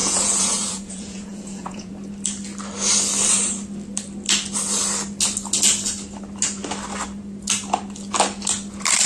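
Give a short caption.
Close-up eating sounds.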